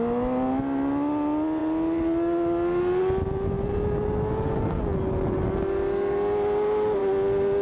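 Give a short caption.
Racing sport motorcycle's engine heard from an onboard camera, revving hard under acceleration with its pitch climbing and dipping at each upshift.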